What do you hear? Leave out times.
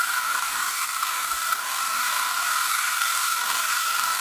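Cordless drill running steadily, spinning the crankshaft of a 3D-printed plastic V8 engine model so its pistons run continuously, with a mechanical rattle from the moving parts.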